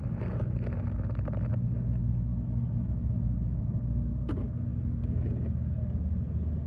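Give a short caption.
A vehicle engine running steadily as a low drone, with spells of scraping as a plastic snow pusher shoves wet snow across pavement.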